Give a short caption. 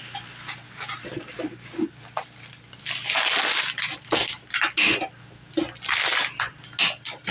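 Paper and plastic packaging crinkling and rustling in irregular bursts as a cardboard shipping tube is unwrapped and its plastic-bagged contents are slid out.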